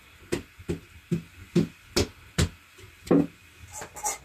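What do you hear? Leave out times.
A metal utensil stirring and knocking against metal cookware.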